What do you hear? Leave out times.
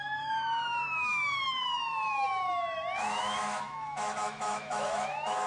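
Several fire truck sirens sounding at once as the trucks pass: fast repeated yelping sweeps overlapping slower wails that rise and fall.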